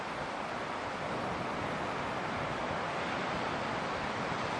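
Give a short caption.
Ocean surf breaking, a steady rush of whitewater.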